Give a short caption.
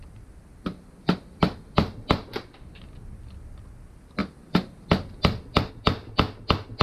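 Hammer blows on a steel tool held against the clutch centre nut, knocking back the bent lock-tab washer so the nut can come off.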